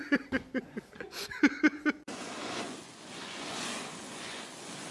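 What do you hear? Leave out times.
Laughter in short repeated pulses.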